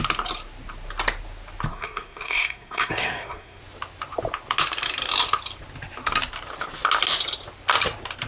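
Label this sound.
glue runner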